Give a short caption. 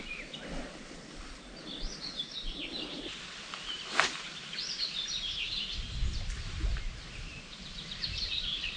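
Small songbirds chirping and singing in short bursts several times over quiet riverside ambience.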